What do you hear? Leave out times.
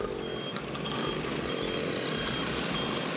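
A group of motor scooters riding past one after another, small engines running steadily, with voices mixed in.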